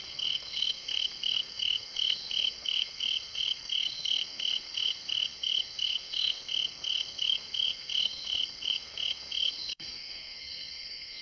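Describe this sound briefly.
Night-time chorus of crickets and other singing insects.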